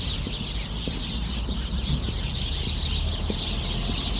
berlin, birds in a fence
recorded nov 15th, 2008.
Berlin, Germany